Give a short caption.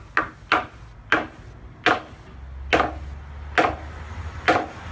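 A mallet striking a wooden beam, driving a timber brace into an interlocking joint. There are about ten sharp knocks.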